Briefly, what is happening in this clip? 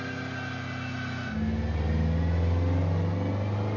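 Turbocharged 2.5-litre flat-four of a Subaru Legacy GT running full-throttle pulls on a chassis dyno during tuning.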